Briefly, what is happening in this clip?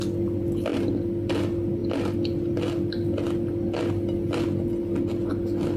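Close-up crunchy chewing and biting of crisp raw fruit slices, with many short sharp crunches, over a steady low hum.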